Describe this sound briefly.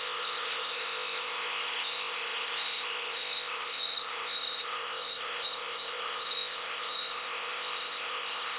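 Electric die grinder running at a steady high whine with a Saburrtooth flame burr grinding into poplar to carve out an eyelid.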